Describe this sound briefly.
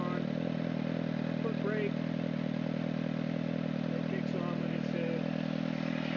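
Suzuki GSX-S750's inline-four engine idling steadily at operating temperature through a Yoshimura slip-on exhaust.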